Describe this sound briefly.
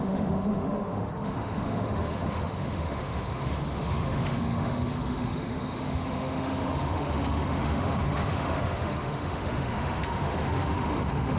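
Electric tram running on its rails, with a whine that glides up and down in pitch as it speeds up and slows, over steady wheel-and-rail rumble. A thin high whine runs throughout, and scattered clicks come through.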